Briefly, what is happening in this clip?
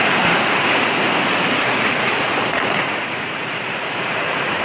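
Surf washing steadily against a rocky shore.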